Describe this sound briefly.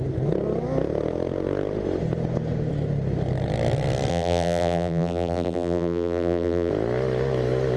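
Racing lawn mower's engine running hard.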